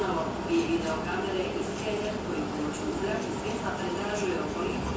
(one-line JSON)
{"title": "barber shop, Petra Preradovica", "date": "2010-06-11 15:44:00", "description": "barber shop, recorded during EBU sound workshop", "latitude": "45.81", "longitude": "15.97", "altitude": "130", "timezone": "Europe/Zagreb"}